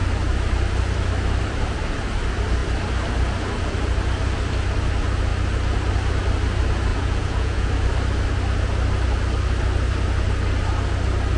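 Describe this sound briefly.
Floodwater rushing in a swollen urban stream after heavy rain.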